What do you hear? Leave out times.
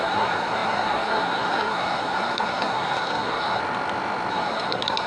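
Steady mechanical hum.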